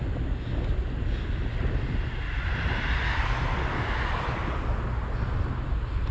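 Wind buffeting the microphone of a moving bicycle, a steady low rumble. About three seconds in, a vehicle passes, its tyre hiss swelling and fading over about two seconds.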